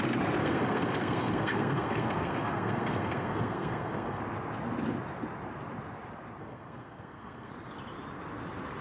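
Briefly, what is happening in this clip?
Miniature-railway train rolling away along the track, its carriage wheels rumbling with scattered clicks over the rail joints.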